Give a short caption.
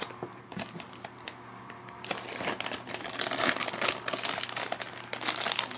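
Thin clear plastic zip bags crinkling as they are handled and opened, in irregular crackling bursts.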